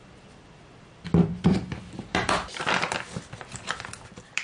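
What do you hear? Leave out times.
Kitchen prep sounds: a wooden spoon scooping thick Greek yogurt out of a glass jar, knocking against the glass and a wooden bowl.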